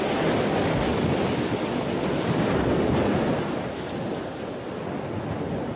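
Sea waves breaking and washing up on a sandy beach, a steady surf noise that swells about three seconds in and then fades out near the end.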